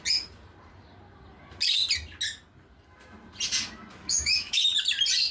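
Lovebird nestling giving harsh, high begging chirps: a few scattered single calls, then a quick run of them over the last second and a half.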